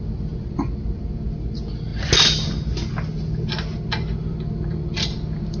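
Small metal parts being handled while a spindle washer is wiped clean: a few faint ticks and one sharp metallic clink about one and a half seconds in, over a faint steady hum.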